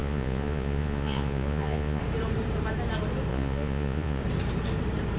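Cabin of a Mercedes-Benz city bus standing still: a steady low engine hum, with passengers talking faintly in the background.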